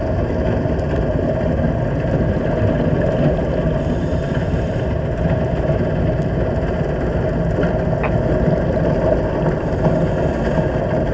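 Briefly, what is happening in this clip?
Steady, muffled underwater rumble heard by a camera underwater.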